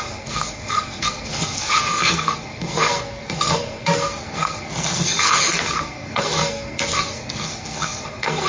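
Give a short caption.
Wooden spoon stirring cumin and coriander seeds as they dry-roast in a nonstick frying pan.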